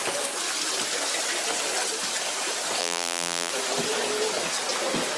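Fast-flowing stream rushing, a steady loud wash of water with no let-up.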